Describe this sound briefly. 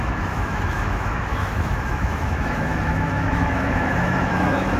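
Steady low rumble of street traffic and idling vehicles.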